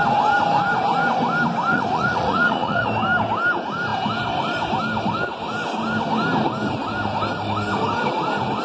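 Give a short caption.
Ambulance siren yelping in a fast, repeating rise and fall over the noise of a huge crowd.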